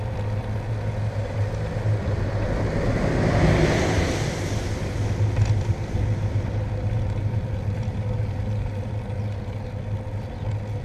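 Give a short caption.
Steady low wind and road rumble picked up by a camera on a moving bicycle.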